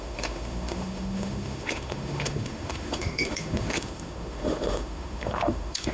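Close-miked chewing with small wet mouth clicks scattered throughout, then sips from a mug in the last couple of seconds.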